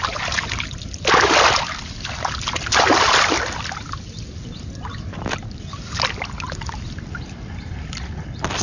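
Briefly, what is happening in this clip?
Hands splashing and sloshing in shallow muddy water in irregular bursts.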